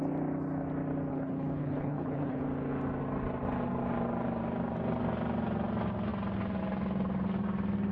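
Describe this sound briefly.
Saab B17A dive bomber's Pratt & Whitney Twin Wasp radial engine and propeller droning overhead in a display pass.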